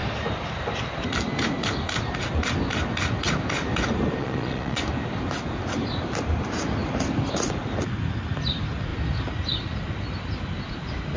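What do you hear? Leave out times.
Knife working over a raw bull leg on a wooden board, trimming off membrane and fat: faint clicks and scrapes.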